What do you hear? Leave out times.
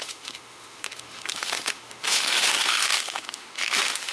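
A chisel scraping and chipping at thick ice packed inside a freezer, with the crunch of ice and plastic food bags being worked loose in irregular bursts.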